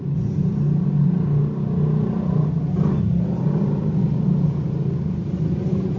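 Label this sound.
engine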